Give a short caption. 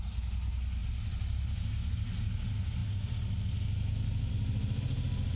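TasRail DQ-class diesel locomotives of a loaded ore train working hard as they approach, a steady low engine rumble.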